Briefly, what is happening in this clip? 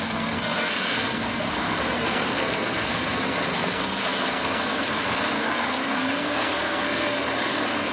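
Pontiac GTO's V8 running at the drag strip starting line, revved in staging so that its pitch rises and falls.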